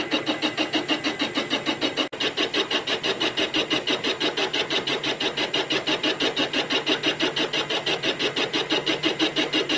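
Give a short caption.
Knee mill running a boring bar that cuts a steel journal on a cement mixer yoke at slow feed, a steady machining sound with a fast, even pulse each turn of the spindle.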